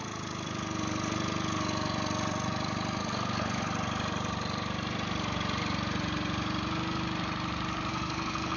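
Yamaha F15 two-cylinder four-stroke outboard with its cowling off, running in a test tub of water. It settles in the first second and then idles steadily at an even pitch.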